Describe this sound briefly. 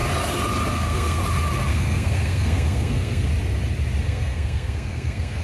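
Freight cars of a CSX manifest train rolling past close by: a steady heavy rumble of steel wheels on rail.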